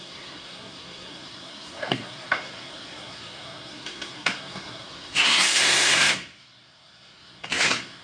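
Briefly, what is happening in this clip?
Cordless impact wrench running wheel nuts onto a rear wheel hub in short bursts.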